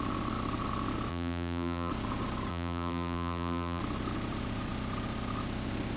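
Loud, steady wall of harsh distorted noise with a buzzing drone, a noise passage in a goregrind track.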